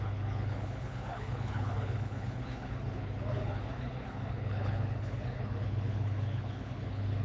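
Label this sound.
engine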